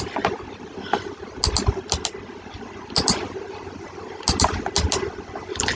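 Clicks of a computer mouse and keyboard in small clusters of two or three sharp clicks, about one cluster every second or so, over a faint steady hum.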